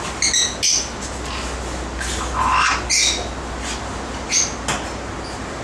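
Yellow-thighed caiques giving short, high-pitched squawks. A quick cluster comes in the first second, a longer call around three seconds in, and two brief ones near five seconds.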